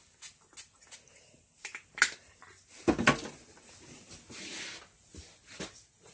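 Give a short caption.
Scattered knocks, clicks and rustling of a handheld camera being handled and moved around a small room, with a few brief faint voice sounds.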